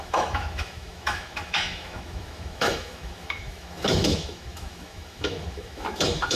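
Irregular metal knocks and clanks of hand tools against a car's front suspension parts, about seven sharp hits with short ringing.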